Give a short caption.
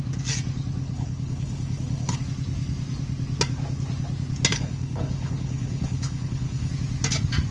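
A small engine running steadily throughout, with scattered sharp clinks and knocks of cooking utensils against pots.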